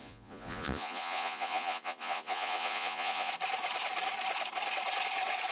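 Vintage Zassenhaus 580 hand-cranked table coffee grinder, its conical burrs set to the finest setting, crushing coffee beans as the side crank is turned: a steady grinding rasp that settles in about half a second in, with a few brief breaks soon after.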